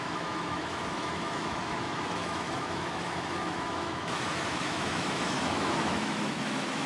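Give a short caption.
Steady running of farm machinery, a telescopic loader and a tractor-powered feed mixer wagon.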